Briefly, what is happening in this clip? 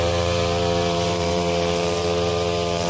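Two-stroke engine of a Sumo backpack brush cutter running steadily under throttle while trimming grass.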